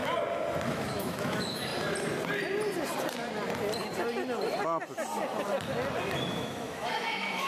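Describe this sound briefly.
Basketball game sounds in a gym: the ball bouncing on the hardwood court, sneakers squeaking, and spectators' and players' voices and shouts, all echoing in the large hall.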